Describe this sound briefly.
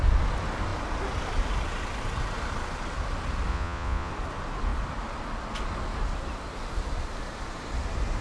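Tram running along its line.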